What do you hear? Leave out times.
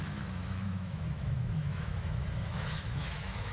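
Motocross bike engines revving on a dirt track, the pitch rising and falling over and over as the riders open and close the throttle.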